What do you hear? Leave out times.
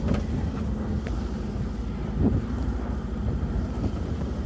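Off-road tour jeep's engine running steadily as it drives over a rough, muddy dirt track, with knocks and rattles from the body jolting over ruts, heard from on board the open jeep.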